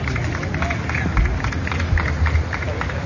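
Golf gallery outdoors: faint scattered spectator voices and a murmur over a steady low rumble, with many short sharp sounds dotted through it, while the tee shot is in the air and lands.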